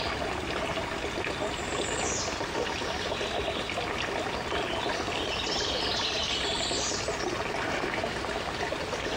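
Water trickling and pouring steadily into a garden pond. A bird calls a few times, high-pitched, near the start and again in the middle.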